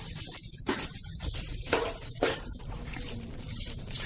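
Spatula stirring crumbled paneer into a tomato, onion and pea masala in a frying pan, with faint sizzling and soft irregular scrapes.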